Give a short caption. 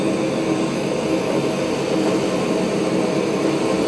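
Handheld kitchen blowtorch burning steadily, its flame played over sauce-glazed eggplant to sear the glaze.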